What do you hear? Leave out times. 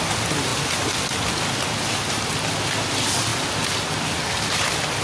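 Steady outdoor background hiss with a few faint, sharp clicks and rustles scattered through it.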